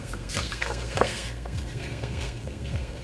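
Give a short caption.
Paper rustling as loose planner pages are handled and slid across a table.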